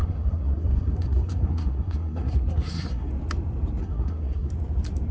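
Spoon stirring and scraping yogurt in a plastic cup: faint, scattered small clicks and scrapes over a steady low hum.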